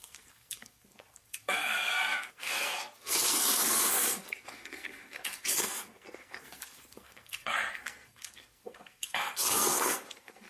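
A person slurping instant noodles in three long, loud slurps, about one and a half, three and nine seconds in, with quieter chewing in between.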